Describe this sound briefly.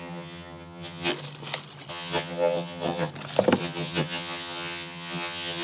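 Clear plastic shrink-wrap being pulled off a cardboard iPad box and crumpled by hand.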